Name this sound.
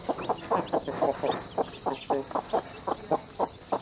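hen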